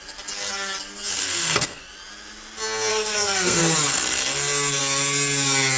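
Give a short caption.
Dremel 300 rotary tool running at its lowest speed with a cutoff wheel, cutting through brass sheet in repeated passes. Each pass adds a loud grinding hiss and drags the motor's whine down in pitch, and the pitch rises back when the wheel comes off the metal.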